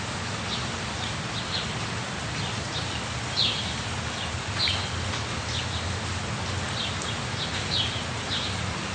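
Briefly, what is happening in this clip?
Steady rain falling.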